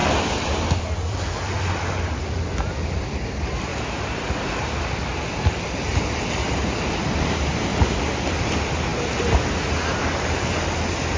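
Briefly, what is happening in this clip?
Small ocean waves breaking and washing up on a sandy beach, a steady surf wash, with a low rumble of wind on the microphone.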